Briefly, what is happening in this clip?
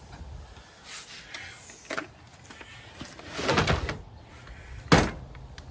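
Vintage portable record player's case being shut and handled.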